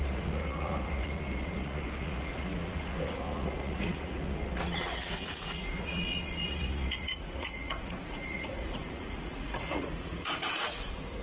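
Metal hand tools and engine parts clinking as they are handled. There is a cluster of clinks with a brief metallic ring about five seconds in, and a few single clicks later, over a steady low hum.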